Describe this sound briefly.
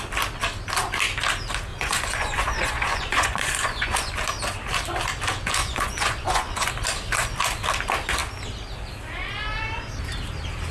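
A metal spoon tossing and scraping shredded salad in a plastic bowl, making rapid, irregular clicks and taps against the bowl.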